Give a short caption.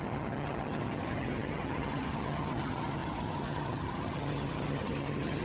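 Steady outdoor town ambience: a low rumble of traffic with no distinct events standing out.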